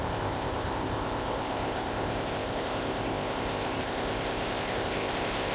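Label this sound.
river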